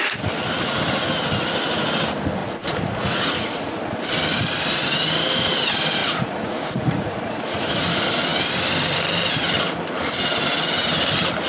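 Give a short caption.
Corded electric drill boring into wood.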